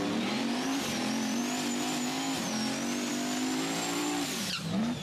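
Drag race car doing a burnout, its engine held at high revs while the rear tyre spins in smoke, with a high whine climbing over it. The throttle is let off about four and a half seconds in and the revs drop away.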